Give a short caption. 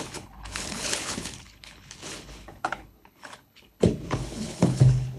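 White paper packing wrap crinkling and rustling as it is pulled off a robot vacuum in its cardboard box.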